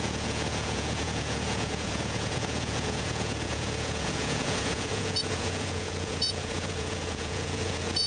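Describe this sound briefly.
Cabin noise of a single-engine light aircraft's piston engine and propeller, with airflow, running steadily through the final approach and landing.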